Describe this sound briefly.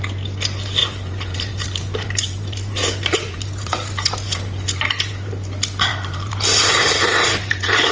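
Wooden chopsticks clicking and scraping against a bowl while picking apart a braised fish, with several short bursts of wet eating and slurping sounds. A steady low hum runs underneath.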